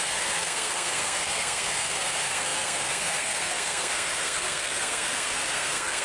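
Steady, even background hiss with no clear source, with a few faint short chirps about five and a half seconds in.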